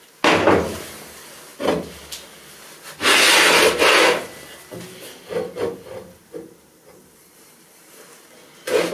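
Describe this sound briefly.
A heavy welded steel frame handled on a steel channel and a steel workbench: several metal knocks.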